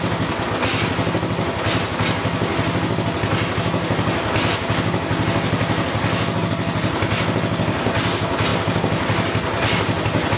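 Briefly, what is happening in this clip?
Briggs & Stratton 5 hp single-cylinder engine running at a steady speed.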